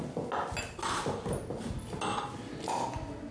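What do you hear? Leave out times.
Kitchen clatter: glass bottles, dishes and utensils being handled and set down, giving a string of sharp clinks and knocks, some ringing briefly.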